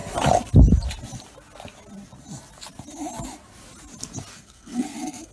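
A dog making a few short, soft sounds while nuzzling, with a low thump about half a second in.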